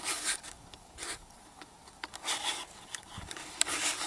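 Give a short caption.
Intermittent rustling and scraping in short, irregular bursts: clothing and dry grass and bramble stems brushed as someone moves about through the undergrowth.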